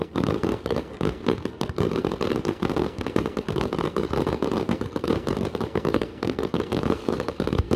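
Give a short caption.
Fireworks display.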